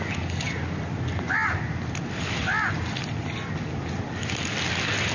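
Two short, faint crow caws a little over a second apart.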